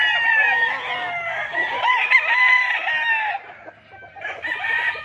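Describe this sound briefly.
Several gamecocks crowing over one another in long overlapping bouts, broken by short lulls.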